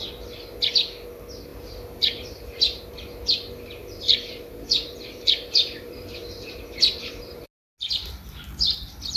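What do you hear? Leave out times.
Small birds chirping: many short, high, falling chirps in quick succession.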